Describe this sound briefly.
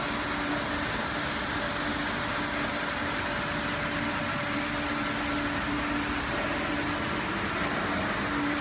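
Automatic bottle brush washing machine running steadily: a constant mechanical whirring noise from its rotating brushes and conveyor, with a low hum that fades in and out.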